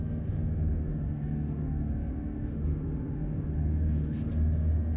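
Four-wheel-drive vehicle driving on soft beach sand, heard from inside the cabin: a steady low engine and drivetrain rumble, with a few sharp clicks near the end.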